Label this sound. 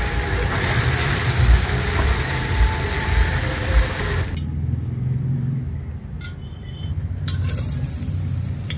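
frying onions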